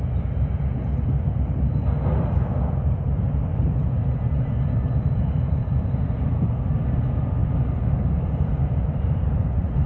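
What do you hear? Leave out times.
Wind buffeting the microphone.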